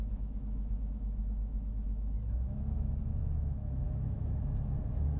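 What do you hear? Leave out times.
1970 Toyota FJ40 Land Cruiser's inline-six engine heard from inside the cab: idling steadily.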